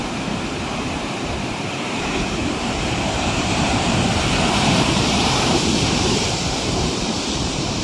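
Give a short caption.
Ocean surf breaking and washing ashore, with wind rumbling on the microphone.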